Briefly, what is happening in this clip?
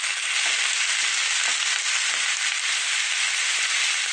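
Sliced zucchini, onion and bell pepper sizzling in hot oil in a nonstick frying pan over high heat, with a steady hiss. A wooden spatula stirs them, scraping and knocking lightly against the pan now and then.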